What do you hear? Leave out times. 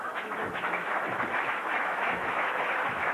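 Theatre audience applauding: many hands clapping at once in a dense, even patter.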